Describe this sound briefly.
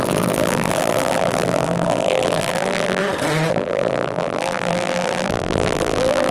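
Rally cars driven flat out on special stages: their engines rev high and drop back again and again through gear changes and lifts, with tyre squeal and skidding in the corners.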